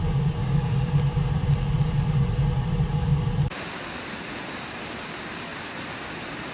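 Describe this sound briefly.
Steady rushing of river water from the Brooks River and falls.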